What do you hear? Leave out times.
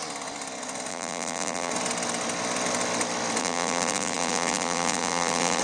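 Husqvarna 128LD string trimmer's two-stroke engine pull-started with the choke on: a few quick pulls on the starter cord.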